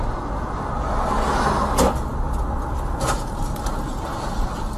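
Steady road and engine rumble inside a moving vehicle's cab, with a sharp click about two seconds in and another about three seconds in.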